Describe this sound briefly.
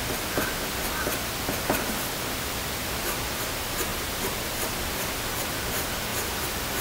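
Graphite pencil drawing on paper: faint scratching strokes over a low hiss, with scattered sharp ticks as the point strikes the paper.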